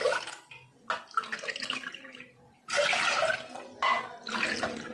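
Water poured from a steel jug into a plastic measuring cup and tipped into a steel pot, cupful after cupful, in several splashing pours of about a second each.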